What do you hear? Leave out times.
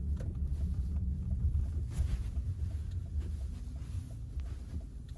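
Steady low rumble of a car's cabin while driving, with small clicks.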